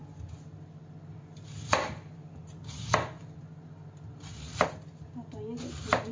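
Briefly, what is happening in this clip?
Kitchen knife slicing through a large white radish (daikon) and striking a wooden cutting board.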